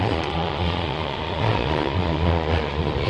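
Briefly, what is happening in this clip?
Beijing Subway Line 2 train pulling out of the station.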